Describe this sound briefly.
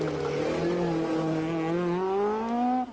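Audi hill-climb race car's engine under hard acceleration.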